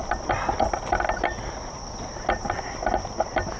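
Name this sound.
backpack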